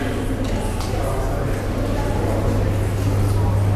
Rosenheim, main station, entrance hall
recorded june 7, 2008. - project: "hasenbrot - a private sound diary"